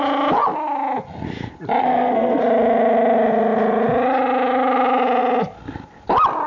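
Dog vocalising while being petted. In the middle it makes one long, steady, drawn-out moan lasting nearly four seconds. About half a second in and again near the end it gives short yips that rise and fall in pitch.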